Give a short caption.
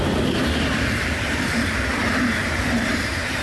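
Train passing at speed close by.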